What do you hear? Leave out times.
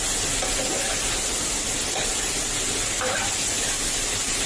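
Chopped onion and garlic sizzling in mustard oil in a kadhai, with a steady frying hiss.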